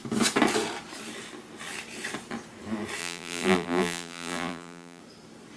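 A cat scuffling and scratching inside a cardboard box house, batting at a wand toy poked through the hole in its roof, in scattered bursts of scraping and rubbing on cardboard.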